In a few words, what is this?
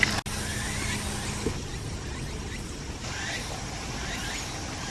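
spring water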